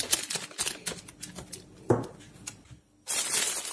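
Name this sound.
spoon and bag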